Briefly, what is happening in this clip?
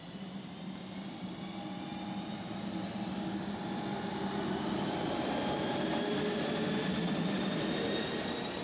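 ÖBB Intercity train hauled by an electric locomotive rolling along the platform: a steady rumble of wheels and coaches with high, gliding squeals from the wheels.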